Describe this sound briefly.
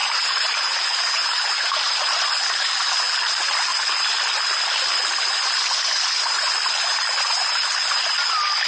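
Steady rush and slosh of water as a man wades deep into a slow forest stream.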